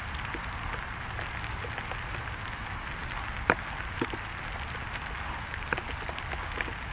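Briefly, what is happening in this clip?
Steady rain falling, an even hiss with a dozen or so louder single drops striking close by.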